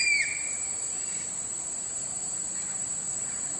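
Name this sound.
hawk-eagle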